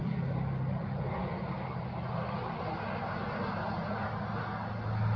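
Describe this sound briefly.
Airbus A400M's four Europrop TP400-D6 turboprop engines at takeoff climb power as the aircraft passes overhead: a loud, steady roar over a low propeller drone.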